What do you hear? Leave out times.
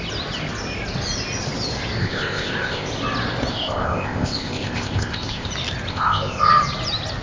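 Outdoor birdsong: many small birds chirping and calling, with crows cawing in short runs now and then.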